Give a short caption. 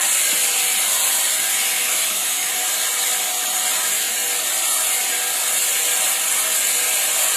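Electric sheep-shearing clippers running steadily as they cut through a sheep's fleece, a continuous mechanical whirr with a bright hiss.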